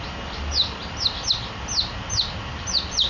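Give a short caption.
Baby chick peeping.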